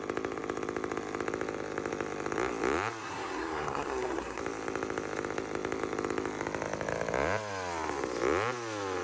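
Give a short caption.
Two-stroke chainsaw cutting down through a thick round of very hard wood, running under heavy load.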